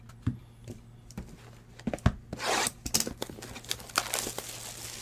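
Trading cards and a card box being handled on a table: a couple of light knocks, then crinkling and tearing of wrapping about two seconds in, followed by many small clicks and rustles.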